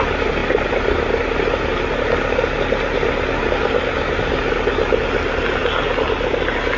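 Steady hum and water churning of a pond paddlewheel aerator, cutting off suddenly near the end.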